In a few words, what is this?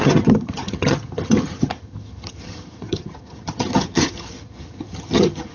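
packaging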